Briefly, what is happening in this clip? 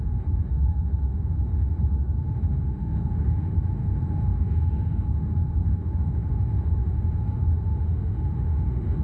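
Cabin noise of a Boeing 787 Dreamliner at takeoff power, its Rolls-Royce Trent 1000 engines and the airflow making a loud, steady low rumble through the takeoff roll and initial climb. A thin steady tone sits above the rumble.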